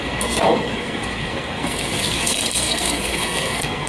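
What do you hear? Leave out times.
Kitchen knife slicing bitter gourd over a metal bowl, with faint small clicks of the blade and pieces dropping in over a steady background hum.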